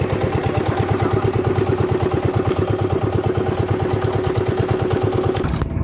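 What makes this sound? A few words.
boat engine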